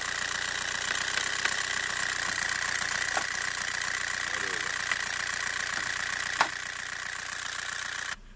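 A 1.9 TDI diesel engine with a rotary injection pump idling steadily with its typical diesel clatter. A few sharp clicks sound over it, the loudest about two-thirds of the way through. Near the end the engine sound drops to a quieter, duller level.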